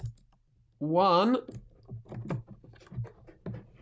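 Small combination lock's number dials clicking as they are turned to the last digit of the code, a run of light, uneven clicks.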